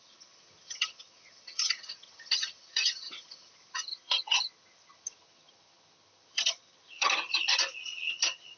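Metal camping cookware clinking: a metal bowl and lid knocking against an aluminium camping pot, in about ten sharp knocks with a pause in the middle. Near the end a short ringing tone sounds under the clinks.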